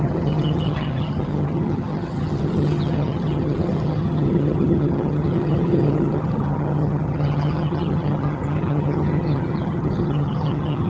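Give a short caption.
Turboprop airliner flying overhead: a steady low drone with a few held tones.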